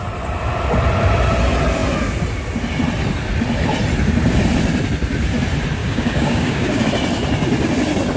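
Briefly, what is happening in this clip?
Intercity passenger train passing.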